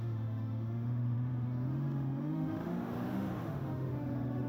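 Jeep engine working under load as it climbs a steep dirt hill. The engine note rises about two seconds in, then drops and wavers before settling again.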